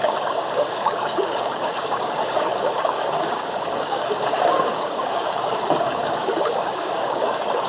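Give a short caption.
Shallow rocky stream running over stones and small riffles: a steady babble of flowing water.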